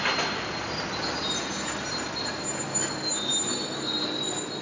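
Komatsu crawler excavators working a rubble demolition site: a steady engine rumble with grinding noise, and thin high squeals joining in from about one and a half seconds in.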